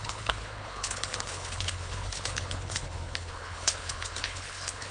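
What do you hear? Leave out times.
Forestry tractor's diesel engine running steadily.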